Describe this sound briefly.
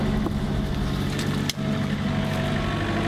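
Hydraulic excavator's diesel engine running steadily.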